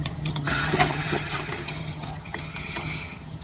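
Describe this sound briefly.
Scattered small plastic clicks and creaks from a hand straining to twist a tight stock headlight bulb out of its socket at the back of the housing. The bulb is being turned the locking way, which the owner later finds is why it won't come out.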